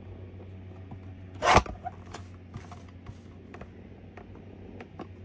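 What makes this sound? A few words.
paper trimmer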